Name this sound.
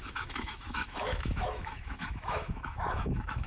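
dog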